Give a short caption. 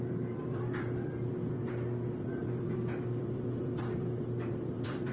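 A steady low hum with scattered sharp clicks and knocks at irregular intervals.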